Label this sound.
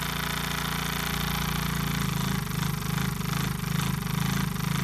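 model steam engine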